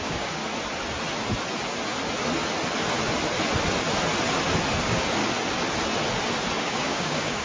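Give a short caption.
Sea surf surging through a narrow rocky gully: a steady rush of churning water that swells and eases slowly.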